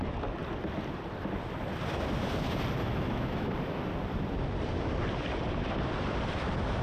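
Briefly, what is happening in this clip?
Surf breaking around and over a fishing kayak as it is launched out through the waves, with water rushing and splashing over the bow and wind buffeting the microphone.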